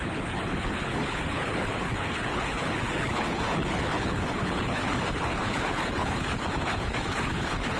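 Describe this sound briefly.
F3 tornado winds blowing over a ground-level probe and its microphone: a loud, unbroken rush of wind noise that does not let up.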